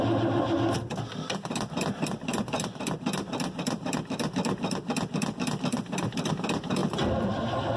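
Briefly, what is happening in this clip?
1978 GMC Suburban's engine being cold-started at 12 degrees without the choke.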